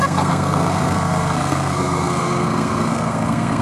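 Small engine of a paramotor trike flying overhead, running as a steady drone without change in pitch.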